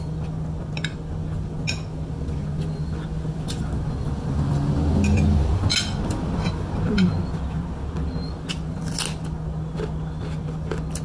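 Eating sounds: chewing, with scattered sharp clicks of a metal spoon and fork against a ceramic plate, over a faint low steady hum.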